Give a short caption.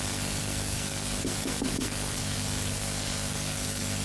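Marker writing on a whiteboard.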